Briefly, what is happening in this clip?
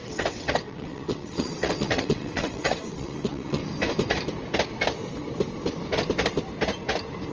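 Passenger train coaches rolling past on the track: steady rumble with many wheel clicks and clacks over rail joints.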